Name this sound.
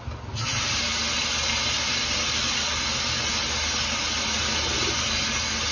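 water tap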